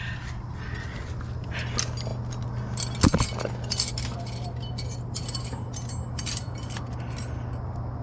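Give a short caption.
Climbing gear on a trad rack (carabiners and cams) clinking and jingling in scattered small metallic clicks as the climber moves, over a steady low hum.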